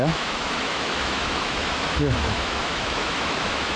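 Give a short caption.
Steady rush of flowing water at a dam: an even hiss that neither rises nor falls, with two short spoken words over it.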